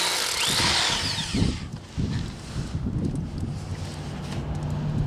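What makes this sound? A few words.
hammer drill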